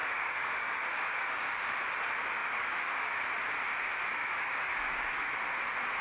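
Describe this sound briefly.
A loud, steady hiss of noise that stays the same throughout, with no voices or distinct events in it.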